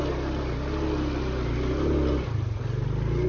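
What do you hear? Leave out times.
A motor vehicle's engine running continuously, its revs dipping and rising several times.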